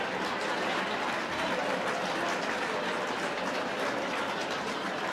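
Audience applauding, a steady dense clapping that swells up just before and holds at an even level.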